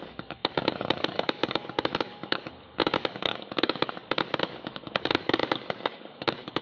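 Fireworks going off in quick succession: a dense run of sharp bangs and crackling pops, several a second without a break.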